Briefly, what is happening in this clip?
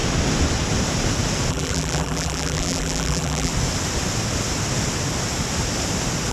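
Moonlight Falls, a waterfall cascading down a granite face into a pool, giving a steady, unbroken rushing of water.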